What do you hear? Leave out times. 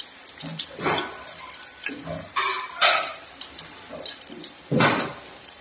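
Chopped green chillies sizzling in hot oil in a kadai, the gas flame just turned off.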